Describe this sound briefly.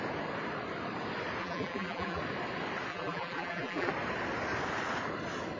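Sea surf washing in over shallow water at the shoreline.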